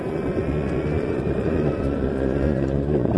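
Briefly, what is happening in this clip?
Electric longboard's motor whine, gliding slowly up in pitch as it gathers speed, over a low rumble of wheels rolling on asphalt.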